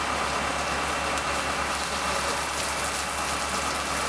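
Burning timber in a building fire: a steady crackling hiss with scattered small pops, over a steady low rumble.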